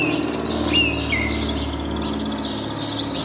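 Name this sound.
bird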